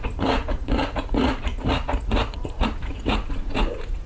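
Crisp crunching of cubed radish kimchi (kkakdugi) chewed close to the microphone, about three crunches a second.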